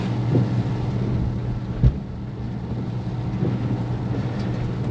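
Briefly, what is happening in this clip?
Cabin noise of a Tesla Model Y creeping over snow: a steady low hum.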